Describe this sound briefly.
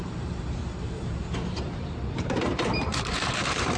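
A knock as the purchase lands in a food vending machine's delivery tray.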